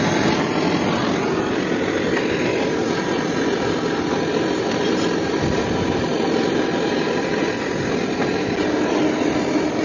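Electrolux 1.5-ton split AC outdoor unit running, its compressor and condenser fan making a steady mechanical noise during a refrigerant gas charge. A brief low knock about six seconds in.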